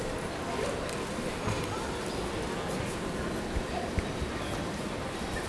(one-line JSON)
{"title": "Ankunft und Aussteigen in Basel", "date": "2011-07-09 18:20:00", "description": "Basel Bahnhof, Ausstieg und Weiterfahrt im Tram", "latitude": "47.55", "longitude": "7.59", "altitude": "258", "timezone": "Europe/Zurich"}